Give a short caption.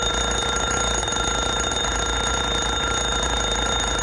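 Loud, continuous alarm-type ringing, held steady and unbroken.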